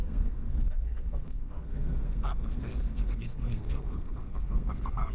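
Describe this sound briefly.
Steady low rumble of a car's engine and tyres on the road, heard from inside the cabin while driving at highway speed.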